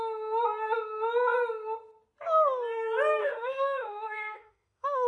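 Husky puppy howling: three long howls with short breaks between them, the middle one wavering up and down in pitch.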